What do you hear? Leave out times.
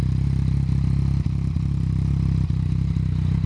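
Yamaha MT-09's inline three-cylinder engine blipped repeatedly at standstill through an Akrapovic Racing Line titanium exhaust, each rev rising and falling quickly.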